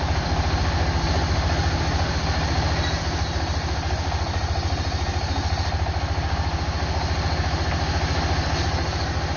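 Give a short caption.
Sawmill band saw running steadily while a wooden slab is fed through the blade to cut boards, with a constant low hum under the cutting noise.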